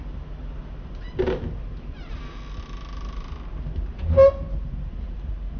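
Wooden wardrobe doors being opened: a short creak, then a drawn-out hinge squeal that slides down and holds one pitch for over a second, followed by a sharp knock as the door swings back.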